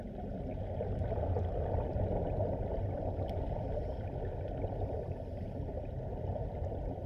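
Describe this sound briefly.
Air bubbling out of surface-supplied diving helmets, heard underwater as a muffled, steady bubbling wash with a low rumble.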